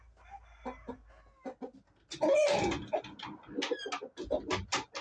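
Game roosters clucking, with one loud call about two and a half seconds in, amid knocks and shuffling.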